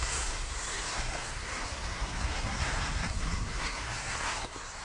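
Wind buffeting the microphone of a camera carried by a moving skier, a low rumble over the steady hiss of skis sliding on packed snow.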